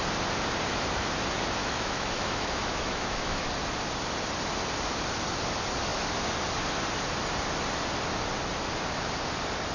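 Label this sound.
ambient noise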